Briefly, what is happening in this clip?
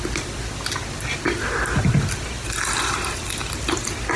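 A person chewing and biting into chicken wings close to the microphone, quiet, with irregular wet smacks and clicks.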